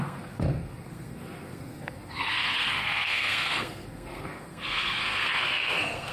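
Handmade fiber-sheet 3D star being handled and turned in the hand, with a click about half a second in, then two long hissing rubs, about a second and a half and two seconds long.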